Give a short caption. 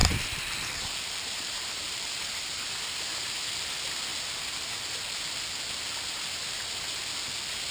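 Small waterfall pouring over a rock ledge into a shallow pool: a steady hiss of falling and splashing water.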